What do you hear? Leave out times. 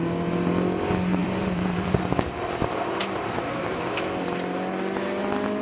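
Citroën Saxo VTS 1.6-litre 16-valve four-cylinder engine heard from inside the cabin under hard track driving.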